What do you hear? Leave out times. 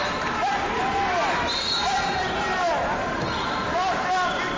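Many overlapping voices shouting at once in a large gym hall, coaches and spectators yelling during a youth wrestling bout.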